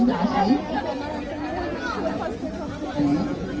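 Crowd chatter: several people talking at once, with no single voice standing out.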